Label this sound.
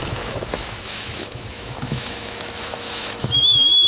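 whistle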